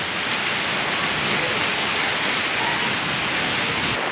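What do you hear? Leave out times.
Heavy tropical downpour, a steady dense hiss of rain falling on trees, grass and pavement.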